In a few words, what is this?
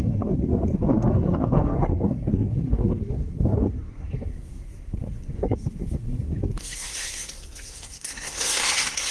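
clam shells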